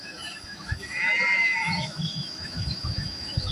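A faint animal call, one brief wavering cry about halfway through, over quiet outdoor background with a steady high-pitched whine.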